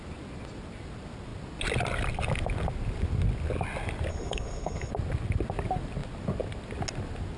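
Bass being released by hand, heard through an underwater camera's housing: after a quiet start, a splash about one and a half seconds in as the fish and hand go into the water, then sloshing and bubbling with scattered sharp clicks and knocks.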